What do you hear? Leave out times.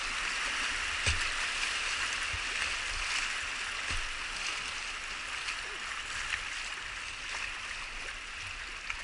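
Steady rushing of river rapids heard from a kayak on the water, with a few short paddle splashes and low bumps on top.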